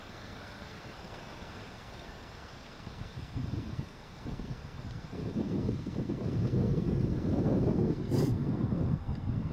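Wind buffeting the microphone, as uneven low rumbling gusts that build from about three and a half seconds in and are strongest near the end, over a steady background of outdoor noise.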